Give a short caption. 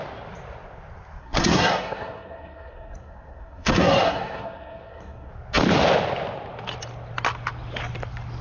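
Daniel Defense MK18 short-barrelled 5.56 mm rifle firing single shots in semi-auto.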